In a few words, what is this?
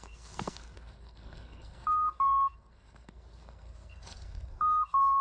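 beeper collar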